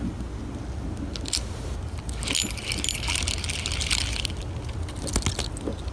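Spinning reel and fishing line during a cast: a sharp metallic click about one and a half seconds in, then a hiss of line lasting a second and a half, and a few softer clicks near the end.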